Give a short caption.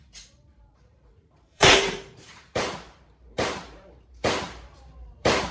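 Ruger SR9 9mm pistol fired in single shots at an uneven pace, about thirteen in all.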